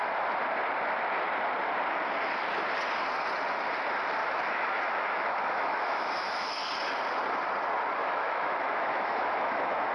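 Burning gas jetting from a ruptured gas pipeline: a loud, steady rushing noise that does not let up.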